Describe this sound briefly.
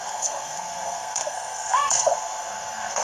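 A toy sword striking a tree trunk, giving about six short sharp knocks at irregular intervals over a steady hiss.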